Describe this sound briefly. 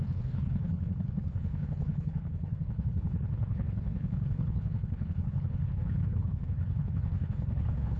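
Boeing CH-47F Chinook's tandem rotors and twin T55 turboshaft engines at high power as the helicopter lifts off into a low hover: a steady, deep, rapid rotor chop.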